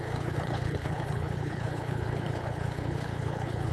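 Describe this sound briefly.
Engine of a vehicle travelling along a road, running steadily with an even low sound and no change in speed.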